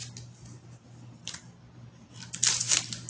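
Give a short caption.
Thin plastic wrapping crinkling in a few short spurts as a small sticky-note pad is unwrapped and handled, over a faint steady low hum.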